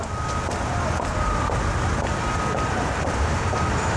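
City street traffic noise, with a regular sharp ticking about twice a second over it.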